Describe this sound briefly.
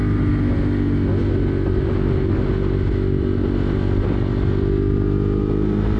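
Vehicle engine running on the move, its pitch slowly rising and falling several times as the speed changes.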